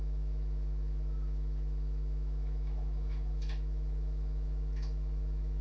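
Steady low electrical hum with a stack of even overtones, and a few light clicks about three to five seconds in.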